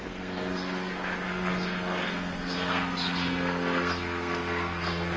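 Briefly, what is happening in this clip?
A steady low mechanical drone with a few tones that drift slightly in pitch.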